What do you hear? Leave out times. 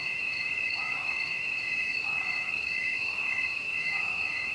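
Evening chorus of crickets.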